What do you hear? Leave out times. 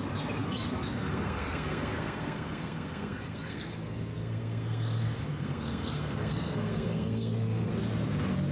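Canaries chirping and twittering in quick, high runs throughout.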